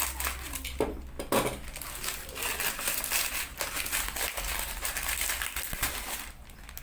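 Black plastic mailer bag crinkling and rustling as it is cut with a utility knife and pulled open by hand around a cardboard box. A sharp click comes a little under one and a half seconds in, and a loud knock about five and a half seconds in.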